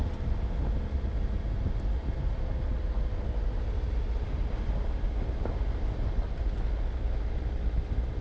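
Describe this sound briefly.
Car driving along a road, heard through a GoPro mounted on the car: a heavy low rumble of road and wind noise with a steady engine hum that drifts slightly in pitch.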